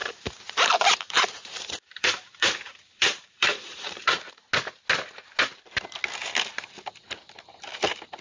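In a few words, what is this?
chopping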